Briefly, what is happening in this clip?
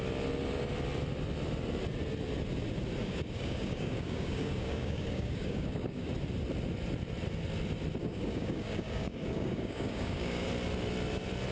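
Racing kart's engine heard on board, its pitch repeatedly climbing as it accelerates on the straights and dropping as it slows into the corners.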